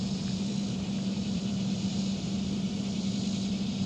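Steady outdoor ambience: a constant low hum with an even high hiss over it.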